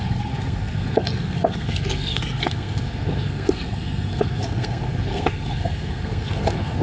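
Cleaver-style kitchen knife knocking on a wooden chopping board, slicing soft cooked sea snail meat: sharp single knocks spaced a second or so apart, the two loudest about a second in. Chickens cluck faintly in the background.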